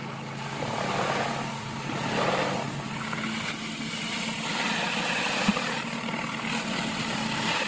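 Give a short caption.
Pressure washer at work: high-pressure water hissing out under a rotary surface cleaner on concrete, over the steady drone of the washer's engine.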